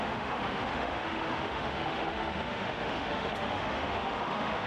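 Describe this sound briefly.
Airbus A380's jet engines running at taxi power: a steady, even rush of jet noise.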